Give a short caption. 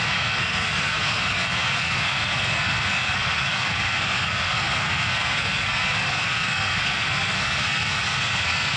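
Antonov An-124-100's four Progress D-18T turbofan engines running steadily at low power, a high whine over a low rumble.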